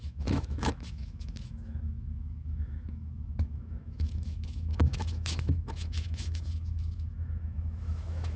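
Scrapes and knocks of a phone being handled, the loudest a sharp knock about four and a half seconds in, over a low steady hum.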